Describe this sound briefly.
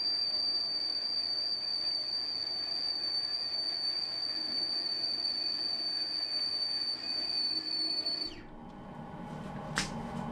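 Lathe parting tool cutting into a spinning piston blank and squealing with a high, steady whine in two long spells.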